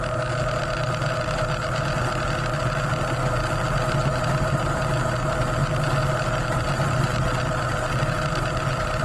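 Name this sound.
drain snake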